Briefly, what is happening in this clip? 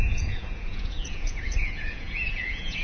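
A chorus of small songbirds chirping and singing, with fast trills among the calls, over a low rumble.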